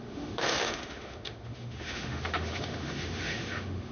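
Handling noise at a table: a short loud rustle about half a second in, then light scattered clicks of small plastic Lego pieces.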